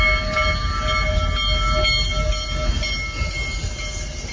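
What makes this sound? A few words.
steam locomotive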